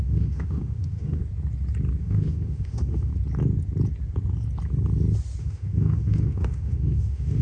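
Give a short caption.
Mother cat purring continuously while nursing her newborn kittens: a steady low rumble.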